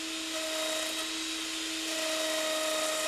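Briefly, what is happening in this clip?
Wood router running at high speed on a homemade router lathe, cutting along a spinning hardwood blank: a steady whine over the hiss of the cut.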